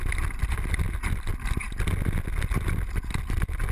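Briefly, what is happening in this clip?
Mountain bike riding dirt singletrack, heard through a GoPro mounted on the bike without its rubber anti-rattle insert: a loud, steady rumble with dense rattling all through, the camera housing shaking against its mount.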